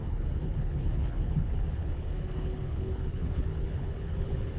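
Tram running along its track, heard from inside the car: a steady low rumble of the wheels on the rails and the running gear.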